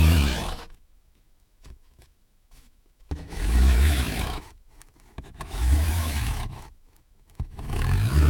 Sound effects > Objects / House appliances
Subject : A recording made for Friction series of dare, Dare2025-10 "Cardboard / Paper". Made by rubbing a cardboard box with my fingernails. Date YMD : 2025 June 21 Location : France. Hardware : Zoom H5 XY. Flimsy recording setup on pillow or something. Weather : Processing : Trimmed in Audacity probably some slicing. Normalised.